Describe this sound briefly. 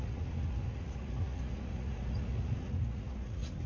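John Deere 7530 tractor's six-cylinder diesel engine running steadily as a constant low drone, heard from inside the cab as the tractor drives along the road.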